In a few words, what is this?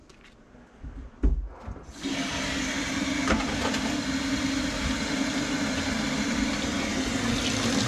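faucet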